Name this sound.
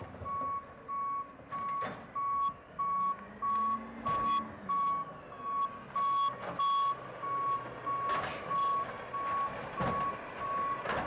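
garbage truck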